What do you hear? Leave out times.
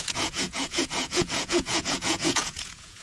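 Curved hand pruning saw cutting through a dead branch.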